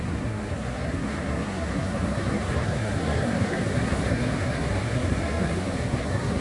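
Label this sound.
ocean waves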